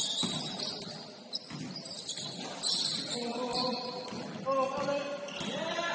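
Basketball game play: a ball bouncing on a hard court floor, mixed with players' voices calling out.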